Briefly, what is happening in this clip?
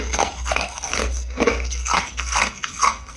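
A person biting and chewing hard clear ice close to the microphone.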